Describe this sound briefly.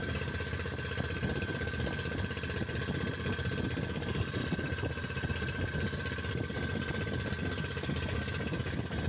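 Small engine of a motorized outrigger fishing boat running steadily close by, with a steady high whine above its chugging.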